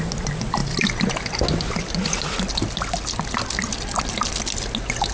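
Liquid poured from an upturned plastic bottle onto feathers in a metal tank, heard as a faint run of many small drips and splashes.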